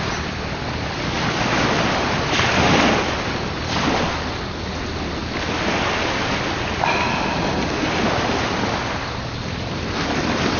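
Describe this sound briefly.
Sea waves washing on the shore.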